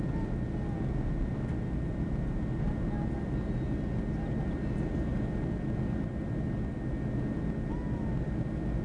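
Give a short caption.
Airbus A330 jet engines heard from inside the cabin while the airliner climbs after takeoff.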